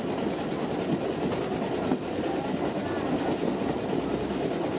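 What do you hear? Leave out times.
Indian Railways WRB-1 diesel railbus running along the track, a steady rumble of wheels and engine with rail clatter.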